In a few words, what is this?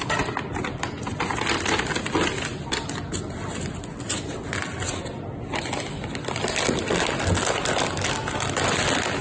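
plastic wrap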